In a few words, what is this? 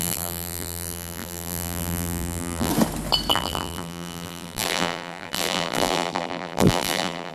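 firework battery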